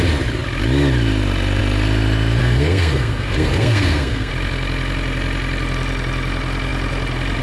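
Sport motorcycle engine revving as the bike pulls away. The pitch rises and falls three times in the first four seconds, then the engine runs steadily at low revs.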